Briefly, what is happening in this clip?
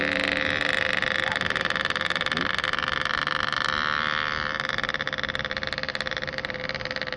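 Motorcycle engine running at road speed with a steady note, mixed with the rush of wind and road noise heard from the riding bike itself.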